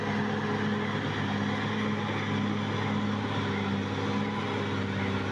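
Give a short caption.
Caterpillar D6R XL crawler bulldozer's diesel engine running under load as the dozer pushes soil with its blade.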